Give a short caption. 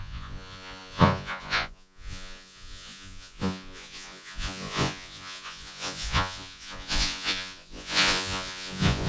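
Irregular knocks, bumps and scuffing rustles of a person climbing up into a cramped attic and moving about in it.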